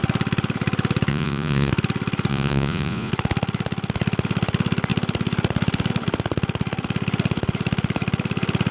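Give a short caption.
Small single-cylinder Chinese diesel engine driving a water pump. A few clicks and knocks come first.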